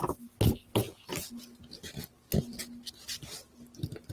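Paper being handled and positioned on a scrapbook page: two sharp taps in the first second, then light rustling and sliding of the cardstock on the page.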